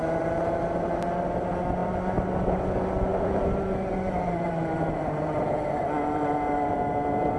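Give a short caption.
Rotax Max 125 EVO single-cylinder two-stroke kart engine at racing speed, heard from onboard. Its revs repeatedly climb in long rising whines and drop sharply, over and over, as the kart accelerates out of corners and brakes into the next.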